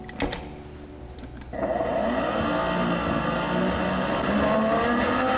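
A red tilt-head stand mixer's head clicks down into place. About one and a half seconds in its motor switches on, whisking thick whipped cream in a steel bowl, with a steady whine that climbs in pitch and grows louder near four and a half seconds in.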